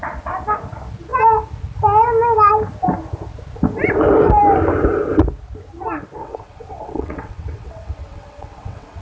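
Young children's voices at play: high, warbling calls and laughter, with a louder, breathy outburst around the middle and one sharp knock just before five and a half seconds in.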